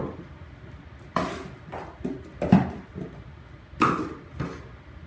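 A dog nosing through small cardboard boxes on a hard floor, knocking and sliding them, heard as about six light knocks and scrapes.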